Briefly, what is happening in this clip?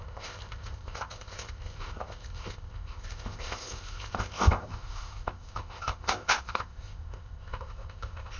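A 2019-20 Upper Deck Allure hockey card box being unwrapped and opened: wrapper tearing and crinkling in stretches, with scattered sharp taps and knocks as the box and packs are handled. A steady low hum runs underneath.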